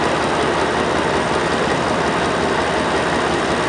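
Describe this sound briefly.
Lxd2 narrow-gauge diesel locomotive standing with its engine idling steadily.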